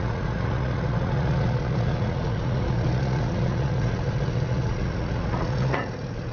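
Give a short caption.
Excavator's diesel engine running steadily.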